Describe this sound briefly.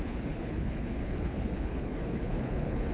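Steady low rumble of passing road traffic.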